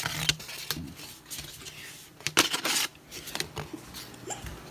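Paper plates scraping and rustling as one is slid off a stack on a wire pantry shelf and carried off, with scattered light knocks and rustles of handling; the loudest cluster comes about two and a half seconds in.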